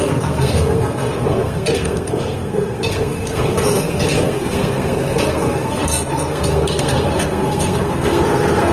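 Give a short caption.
Workshop machinery running steadily with a low hum and a held mid-pitched tone, with scattered metallic clicks and clinks.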